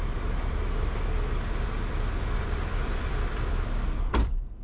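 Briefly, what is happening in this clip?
Steady low rumble of an idling truck engine.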